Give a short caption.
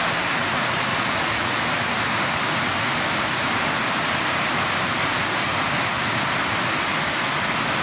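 Water rushing steadily over the Buckley Falls rock cascade on the Barwon River: an even, unbroken hiss of falling water.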